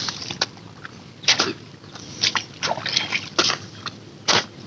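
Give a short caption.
A long-handled hoe chopping into a grassy mud field bund. Sharp chops come at uneven intervals, a dozen or so, with scraping and rustling of cut grass and soil between strikes.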